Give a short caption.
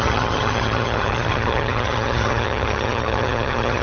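Ford 8000 tractor's six-cylinder diesel engine running steadily under load as it pulls a five-furrow plough through the soil.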